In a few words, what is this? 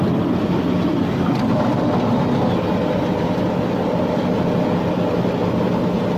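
car interior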